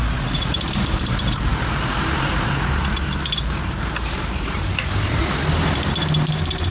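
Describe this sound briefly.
Bursts of small metal clicks and rattling as an oiled diesel injection pump part is worked by hand against a steel bench vice, over a steady low rumble.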